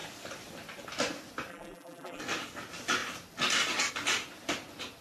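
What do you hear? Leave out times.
Small plastic pieces of a toy vanity set clicking and clattering as a child handles them, in irregular clusters of short clicks.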